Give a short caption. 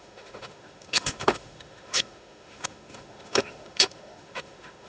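Light scattered clicks and knocks of hands working a small metal bench vice and soldering iron at a circuit board.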